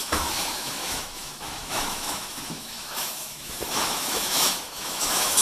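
Plastic tarpaulin rustling and crinkling in irregular swells as it is handled and hung up.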